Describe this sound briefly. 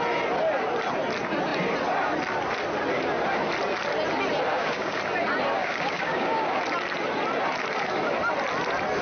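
Football crowd in the stands: many voices talking and shouting over one another at a steady level, with no single voice standing out.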